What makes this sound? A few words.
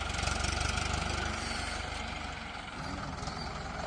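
tractor engine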